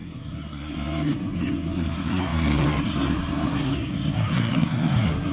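Several motocross dirt bike engines revving as the bikes ride past, their pitch repeatedly rising and falling with the throttle over a steady low rumble.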